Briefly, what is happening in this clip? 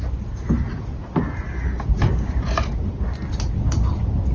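Light clicks, ticks and scratches of a small pick tool working the old O-ring off a removed oil filter housing cap.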